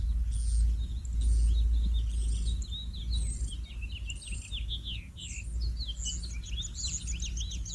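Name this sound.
birds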